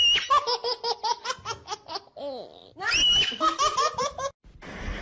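High-pitched human laughter in two bouts, each opening with a shrill squeal and running on in quick rhythmic peals. Near the end a steady hiss takes over.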